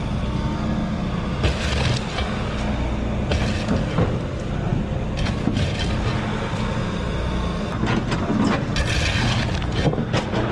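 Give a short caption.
Flat square shovel scraping and scooping through gravel and broken rubble, several separate gritty scrapes. Under it an engine runs steadily.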